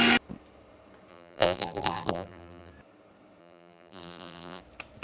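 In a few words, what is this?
kitchen sounds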